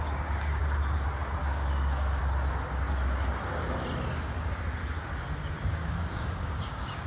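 Outdoor ambience: a steady low rumble, stronger in the first half, with a few faint bird chirps.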